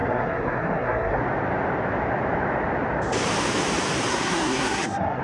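Waterfall's water rushing steadily, a constant even hiss; the hiss sounds brighter for a couple of seconds past the middle.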